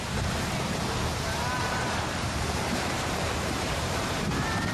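Sea waves washing onto a sandy beach: a steady, even hiss of surf.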